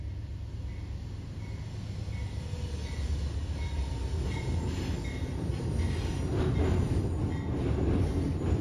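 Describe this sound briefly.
Amtrak passenger train crossing a railroad swing bridge, its wheels clattering over the rail joints in a dense run of clicks over a steady low rumble.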